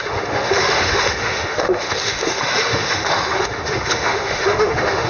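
Sea water splashing and rushing along a sea kayak's hull as the bow cuts through choppy waves, swelling and fading in surges.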